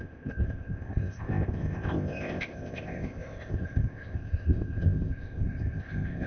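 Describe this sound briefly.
Empty coal hopper wagons of a freight train rolling slowly past: a steady rumble of wheels on rail with occasional sharp clanks, and a steady high-pitched squeal from the wheels on the curve.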